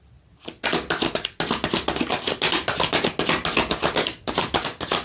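A deck of tarot cards being shuffled by hand: rapid, dense flicking and clicking of cards. It starts about a second in and comes in three runs with two short breaks.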